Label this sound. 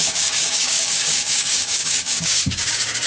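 power tool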